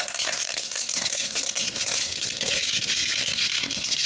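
An ice stock hitting the ice with a sharp knock, then a dense crackling, scraping hiss as it slides along the ice.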